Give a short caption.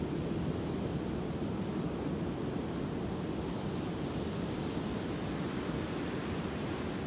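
Ocean surf breaking on a sandy beach.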